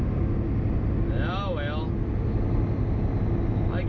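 Steady drone of a Volvo 780 semi-truck's Cummins ISX diesel and its tyres, heard inside the cab while cruising at highway speed.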